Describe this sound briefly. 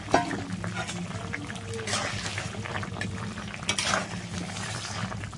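Metal spatula stirring and scraping through a curry simmering in a metal karai, with scattered clinks against the pan over a steady low hum.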